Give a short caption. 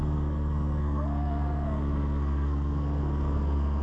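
Small aircraft engine and propeller running steadily in flight, heard from on board.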